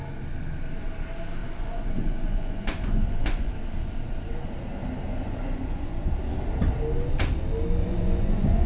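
Tokyo Metro 07 series train heard from inside the car as it pulls away from a station: a low rumble with a few sharp clicks, then from about halfway through the Hitachi IGBT VVVF inverter's rising whine as the motors accelerate.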